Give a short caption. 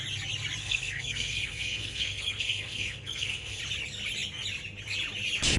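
Birds chirping steadily in the background.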